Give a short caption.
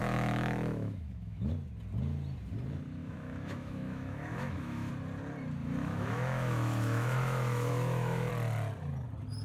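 Engines of off-road desert race vehicles revving hard as several pass along a dirt course one after another, their pitch rising and falling with throttle and gear changes.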